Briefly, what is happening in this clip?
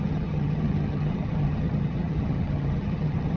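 Car driving slowly, heard from inside its cabin.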